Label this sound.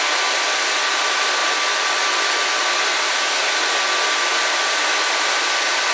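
background noise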